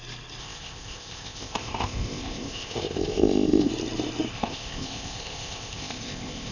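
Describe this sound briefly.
Water running steadily.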